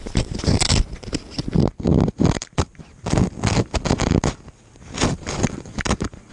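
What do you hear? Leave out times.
Snow crunching and scraping close to a GoPro worn by a cat, as the cat steps and pushes its head through the snow. The crunches come irregularly, in quick clusters with short pauses between.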